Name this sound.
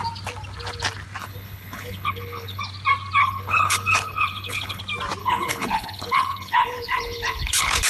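poultry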